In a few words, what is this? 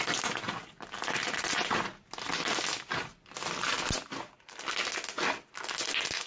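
slime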